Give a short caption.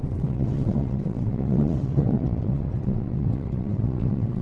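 Steady low rumble of wheels on rail and running gear heard inside the carriage of a moving 381-series limited express train.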